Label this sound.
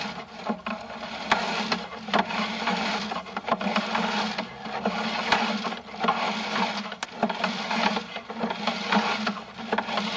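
sewer camera cable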